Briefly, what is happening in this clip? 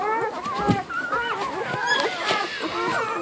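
A litter of two-day-old puppies whining and squeaking over one another without a break: many thin, high cries, each rising and falling.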